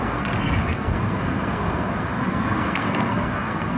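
Steady outdoor background noise, a hiss with a low rumble, typical of distant road traffic and wind, with a few short faint chirps or clicks about half a second in and again around three seconds in.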